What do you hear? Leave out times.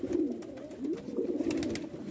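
A flock of domestic fancy pigeons cooing, many overlapping coos running on continuously.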